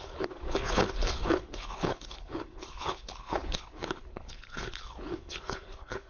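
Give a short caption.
Close-miked crunching of refrozen, frost-coated ice being bitten and chewed in the mouth, a rapid, uneven run of crisp crunches throughout.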